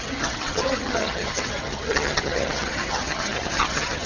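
Indistinct voices of people talking, with a patter of footsteps and wind rumbling on the microphone that swells about a second in and again near the end.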